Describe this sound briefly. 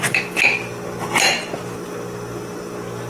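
Kitchen handling sounds: a glass bowl, a plastic yogurt bottle and a spoon are set down and knocked in scattered sharp clinks and taps while drinking yogurt is poured over strawberries.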